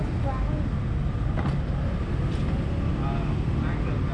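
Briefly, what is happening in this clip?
Street traffic running steadily, a low engine rumble from passing vehicles.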